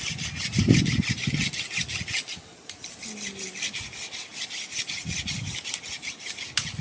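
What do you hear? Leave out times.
Knives scraping and paring the peel off cassava roots, a rasping sound of quick strokes that runs in long stretches with short pauses.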